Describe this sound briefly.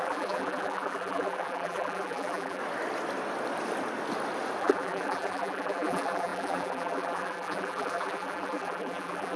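Steady wash of water lapping on open water.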